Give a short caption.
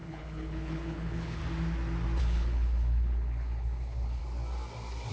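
Rustling and knocking of plastic plant pots, orchid leaves and bark potting mix being handled, with low rumbles on the microphone.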